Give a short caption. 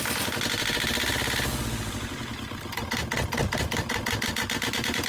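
Small inboard marine diesel engine being started.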